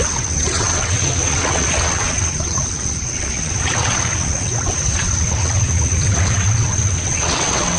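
Small waves lapping against a rocky shoreline in soft washes every second or two, over a steady low rumble.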